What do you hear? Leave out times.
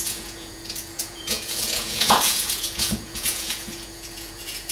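Dry onion skin crackling and rustling as an onion is peeled by hand, with three sharp knocks on a wooden chopping board, over a faint steady hum.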